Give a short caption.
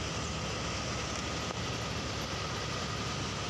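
Steady driving noise of a vehicle on the road: a low engine drone with tyre and wind noise, and a faint steady high whine above it.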